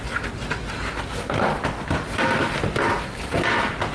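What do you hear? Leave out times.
Rubber-gloved hands patting and slapping a mound of mashed soybeans into a meju brick on a metal tray.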